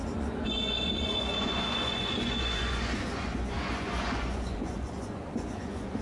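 Whiteboard marker writing: short rasping strokes with small taps as it touches the board. About a second in, a steady high-pitched squeal holds for about two seconds, then stops.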